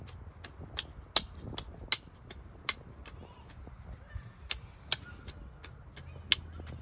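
Long-handled three-tine hand cultivator working garden soil: irregular sharp clicks and scrapes as the metal tines strike and drag through the dirt, about one or two a second.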